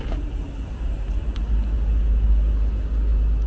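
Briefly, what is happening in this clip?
Street traffic and road noise heard from a moving bicycle.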